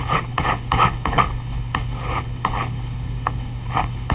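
Metal palette knife mixing thick oil paint on a paper palette: short scraping strokes broken by sharp clicks as the blade taps and lifts off the paper.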